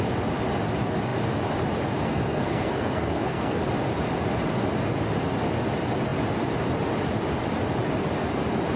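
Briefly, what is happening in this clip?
Steady, unbroken roar of an aircraft in flight, jet engine and rushing air noise heard from inside a tanker aircraft during boom refueling.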